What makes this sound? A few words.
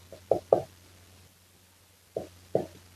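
whiteboard marker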